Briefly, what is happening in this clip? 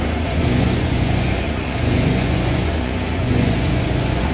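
Railway passenger cars rolling past on the track, wheels on rail.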